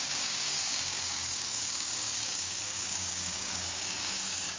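Unlimited super stock pulling tractor's turbocharged diesel engine running flat out under load as it drags the weight sled, a loud steady roar with a high steady whine over it.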